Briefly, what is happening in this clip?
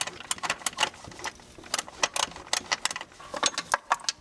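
Irregular sharp clicks and taps of hands working rubber breather hoses and metal hose clamps around an engine's PCV oil trap.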